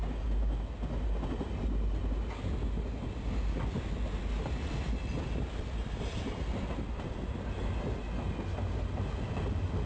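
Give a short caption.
Freight hopper cars of a stone (ballast) work train rolling steadily past: a continuous rumble with wheels clacking over the rail joints.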